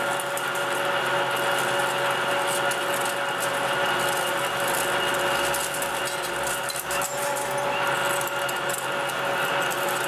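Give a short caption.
Metal lathe running while a large twist drill bores into a spinning aluminum workpiece, the cut throwing off curling chips.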